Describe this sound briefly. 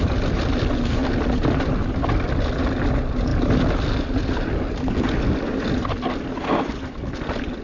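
Wind buffeting the microphone and tyre rumble from a mountain bike ridden fast down a rocky trail, with scattered knocks and rattles as the bike hits rocks.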